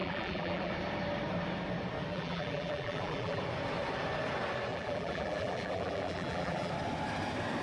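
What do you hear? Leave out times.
Boeing 747-400 on final approach with landing gear down.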